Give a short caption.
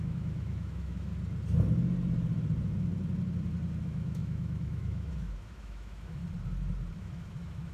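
Lifted Jeep's engine working under load as it climbs a steep rock ledge. It runs steadily.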